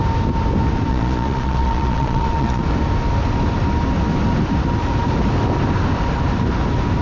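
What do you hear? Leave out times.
Kaabo Wolf King GT electric scooter at full speed, about 50 mph: its hub motors give a steady high whine that creeps up slightly in pitch as it accelerates, over heavy wind rush on the microphone.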